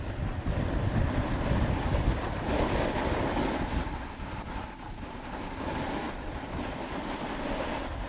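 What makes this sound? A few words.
wind noise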